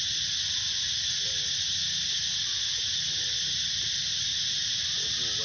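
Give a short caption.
A steady insect chorus of crickets or cicadas, a constant high-pitched buzz that holds unchanged throughout.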